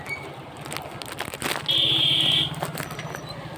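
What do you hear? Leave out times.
Busy street-market ambience: a steady engine hum under scattered voices and clatter.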